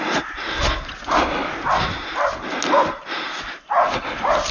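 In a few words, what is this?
dog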